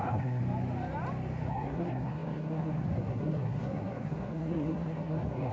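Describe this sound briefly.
A small engine runs steadily with a low, even hum, under the voices of a crowd.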